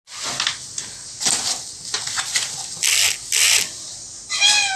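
A kitten meows once near the end, a short call falling in pitch. Before it come soft scuffles and two short, loud bursts of noise about half a second apart, the loudest sounds here.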